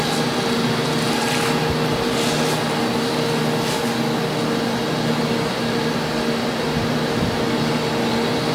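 Steady hum of ship's engines and machinery, a few low droning tones that hold unchanged throughout.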